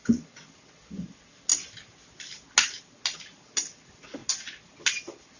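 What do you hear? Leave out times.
Spoon and fork clicking and scraping against a china plate in quick, irregular strokes as rice is scooped up, with a few dull low knocks in between.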